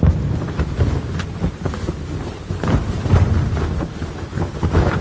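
Cloth flag flapping in strong wind, with irregular sharp snaps of the fabric over a low rush of wind.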